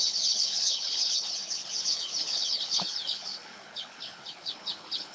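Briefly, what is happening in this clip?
Baya weavers chattering at their nest colony.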